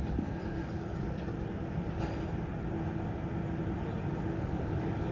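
Siemens VAL 208 rubber-tyred automatic metro car running, heard from inside the car: a steady low rumble from the tyres and running gear with a steady motor hum, growing slightly louder, and a couple of short clicks.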